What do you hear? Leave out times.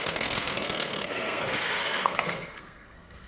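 Power drill driving a long insulation hole saw into a steel-faced insulated sandwich panel.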